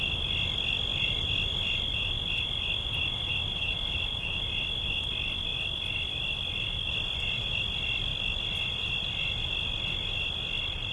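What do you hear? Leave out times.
Crickets chirping.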